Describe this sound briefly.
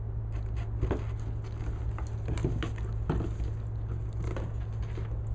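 A teething Giant Schnauzer puppy rooting in and chewing an empty cardboard beer case: irregular scrapes, rustles and knocks of cardboard, over a steady low hum.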